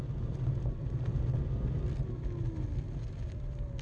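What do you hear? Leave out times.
Onewheel electric board riding over pavement: steady rumble of the wheel rolling on asphalt, with the hub motor's thin whine rising and falling in pitch as speed changes.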